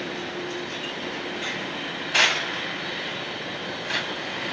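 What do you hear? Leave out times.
Jet airliner's engines running as it moves along the runway: a steady rushing noise that grows slightly louder.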